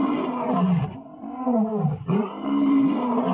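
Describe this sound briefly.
Male lion roaring.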